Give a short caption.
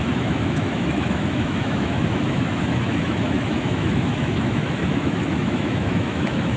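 Steady rushing of river water flowing through shallows.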